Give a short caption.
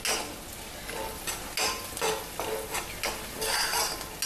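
Steel spoon stirring and scraping onions, green chillies and spices frying in oil in an aluminium pan, with a soft sizzle underneath.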